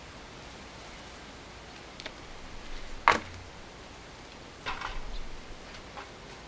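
A few brief handling noises over faint outdoor background: a sharp tap about three seconds in and a short crackle about five seconds in, as a person moves about holding a plastic bottle.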